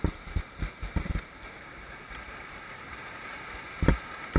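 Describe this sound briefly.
Rushing whitewater of a river rapid around an inflatable raft.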